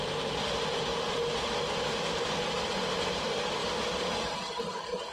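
A personal bullet-style blender running steadily as it blends a berry and yogurt smoothie in its upturned cup, easing slightly about four and a half seconds in.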